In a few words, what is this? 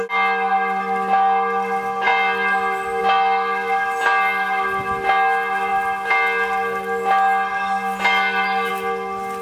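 church bell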